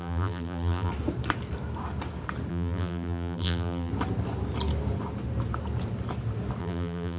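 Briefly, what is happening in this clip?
Close-up mouth sounds of a person eating french fries by hand: biting and chewing with irregular crunches and wet clicks, over a faint steady low hum.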